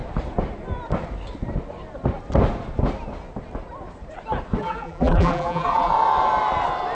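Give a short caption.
Wrestlers slamming onto the ring mat.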